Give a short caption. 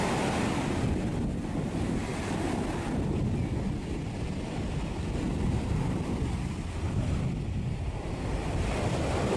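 Small waves breaking and washing up a sandy beach, the surf swelling and easing in turn, with wind rumbling on the microphone.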